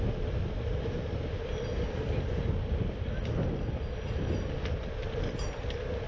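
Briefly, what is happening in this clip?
Riding a Brompton folding bicycle on city roads: a steady low rumble of tyres on the road with a constant hum over it, broken by a few sharp clicks.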